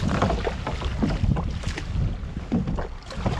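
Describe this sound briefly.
Wind on the microphone and water sloshing against a fishing kayak. Irregular splashes and knocks of gear come through as a hooked striped bass is brought alongside and scooped into a landing net.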